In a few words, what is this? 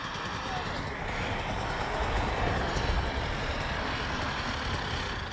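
motorcycle engine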